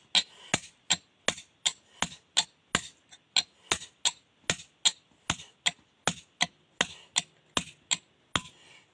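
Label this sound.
hammer and chisel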